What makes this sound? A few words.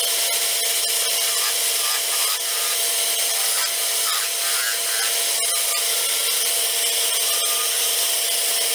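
wood lathe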